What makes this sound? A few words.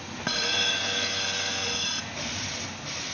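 overlock machine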